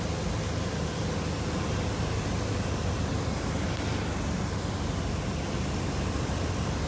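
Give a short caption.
Single-engine light plane's piston engine and propeller drone steadily, heard from inside the cabin.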